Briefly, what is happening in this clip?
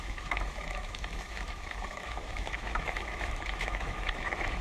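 Tyres rolling over a loose gravel road.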